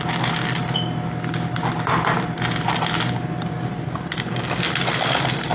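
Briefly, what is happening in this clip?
Dry dog kibble being scooped and poured into feeding bowls: scattered rattles and clicks of the pellets and the scoop.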